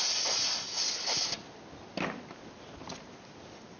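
Aerosol cleaner spraying into a carburetor float bowl: two short hissing bursts lasting about a second and a half in all, then a few faint clicks of handling.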